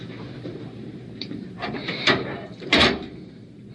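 A few short scuffing and knocking noises over a steady low room hum; the loudest comes about three seconds in.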